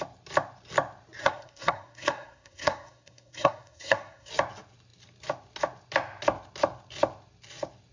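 Chef's knife slicing an onion on a wooden cutting board: a steady run of sharp chopping strokes, about two and a half a second, that stops near the end.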